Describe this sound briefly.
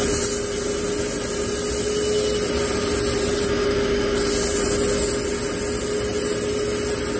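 Airbrush spraying paint, its air hiss coming and going in spurts over a steady hum from the air compressor.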